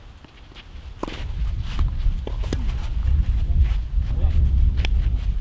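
Low, fluctuating rumble on the microphone, building about a second in, with a few sharp knocks and faint voices on top.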